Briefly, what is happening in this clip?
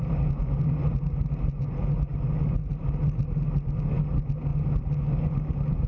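Steady running noise of a vehicle moving along a road at an even speed: a constant low hum with rumble and rush from the tyres and wind on the microphone.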